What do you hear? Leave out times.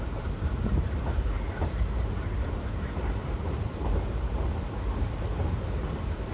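Passenger train coach running at speed: a steady rumble of the wheels on the track, with clickety-clack over the rail joints.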